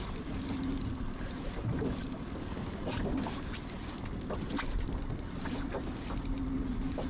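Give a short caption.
A spinning reel is worked while a hooked fish is played on a tight line, heard over a steady low hum with wind on the microphone. Irregular sharp clicks and taps run through it.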